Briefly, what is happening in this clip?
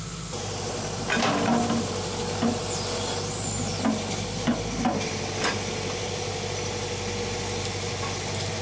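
Hitachi hydraulic excavator working: its diesel engine running steadily under load while the bucket digs and dumps soil, with many sharp clanks and knocks of steel bucket, earth and stones.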